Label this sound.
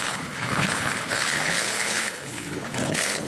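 truck engine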